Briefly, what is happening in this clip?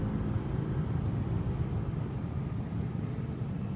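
A motor vehicle's engine passing on the adjacent road.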